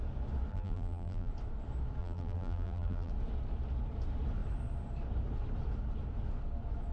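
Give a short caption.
VDL city bus driving along the road, heard from the driver's cab: a steady low rumble of engine and tyres.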